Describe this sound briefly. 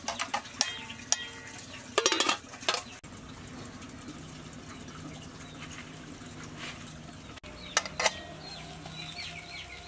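Chickens clucking, with a few short metallic clatters of an aluminium cooking pot and its lid.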